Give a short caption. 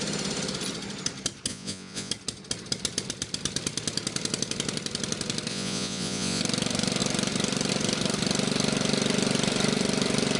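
Briggs & Stratton Model 8 single-cylinder engine on a vintage David Bradley walk-behind tractor being started.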